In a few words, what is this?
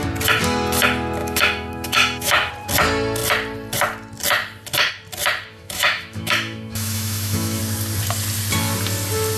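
frying food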